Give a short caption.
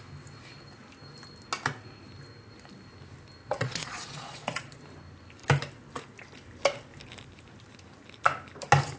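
Steel spoon stirring a wet semolina, curd and water batter in a stainless steel bowl, clinking and scraping against the bowl.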